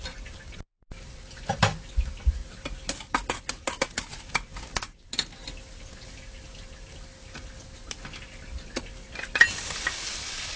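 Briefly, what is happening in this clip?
Hot oil sizzling in a steel wok while a metal spatula scrapes and clicks against the pan, stir-frying minced ginger and scallions.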